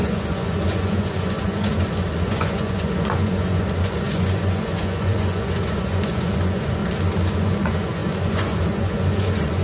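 Fried rice sizzling in a frying pan as a spatula stirs and turns it, with a few light scrapes of the spatula against the pan. A steady low hum runs underneath.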